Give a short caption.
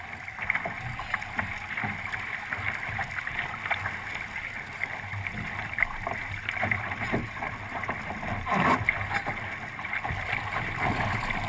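Water rushing and splashing along the hull of a 29er skiff sailing fast, with wind buffeting the microphone.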